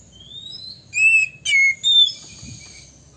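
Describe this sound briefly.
Male oriental magpie-robin singing: varied whistled notes, rising and falling, mixed with harsh rasping notes. It sings in loud bouts, with softer, scattered phrases in between.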